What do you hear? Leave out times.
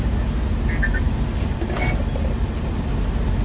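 Semi-truck's diesel engine idling: a steady low rumble with a constant hum. A few faint clicks and light knocks sound over it.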